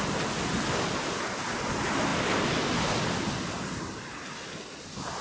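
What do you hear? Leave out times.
Ocean surf washing onto the beach, with wind on the microphone.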